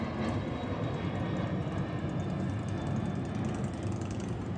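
Harley-Davidson Evo V-twin motorcycle with drag pipes running, a loud, steady, low exhaust note.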